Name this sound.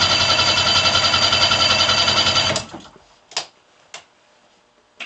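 snowmobile engine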